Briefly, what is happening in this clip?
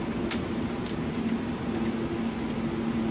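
Steady hum from the cooling fans of bench test equipment.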